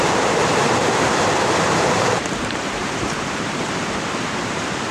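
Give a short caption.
Rushing water of a mountain creek tumbling over boulders in small cascades, a steady, loud rush.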